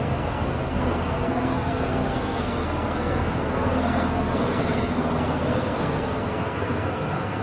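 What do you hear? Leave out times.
Elevated subway train passing overhead on the 7 line's steel structure.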